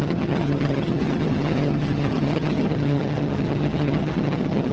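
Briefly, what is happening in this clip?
Harley-Davidson Iron 883's air-cooled V-twin running at a steady cruise of about 50 mph through a Vance & Hines exhaust, its note holding even, with wind rushing over the microphone.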